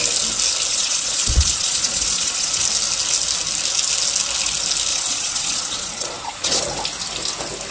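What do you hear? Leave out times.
Kitchen faucet running steadily into a stainless steel sink as green bell peppers are rinsed under the stream, starting after a brief silence. A few dull thumps come through the running water.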